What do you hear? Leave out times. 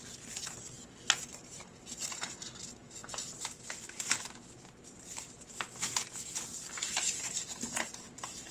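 Thin origami paper rustling and crinkling as it is folded and creased by hand, in frequent short crackles.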